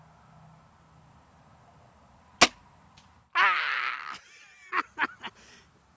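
A single sharp snap of a crossbow firing, its string released about two and a half seconds in. A man's excited whoop follows a second later, then a few short bursts of laughter.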